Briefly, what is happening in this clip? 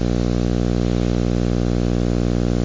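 Steady electrical hum with many even overtones, unchanging in pitch and level throughout.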